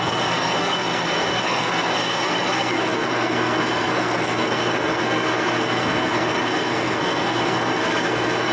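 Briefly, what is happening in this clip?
Metal lathe drilling aluminum, the drill throwing long ribbon chips with an uneven scraping rattle over the machine's hum.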